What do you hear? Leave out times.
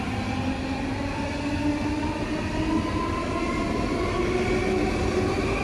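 Electric train with a steady running rumble and several whining tones from its drive.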